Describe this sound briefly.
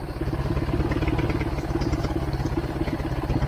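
ATV engine running steadily while riding a rough dirt track, heard from the rider's seat, the level rising and dipping a little with the throttle. A few sharp knocks cut through it along the way.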